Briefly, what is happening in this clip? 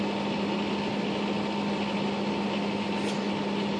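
Steady engine drone with a constant low hum, the sound of a fire engine running its pump to feed charged hose lines.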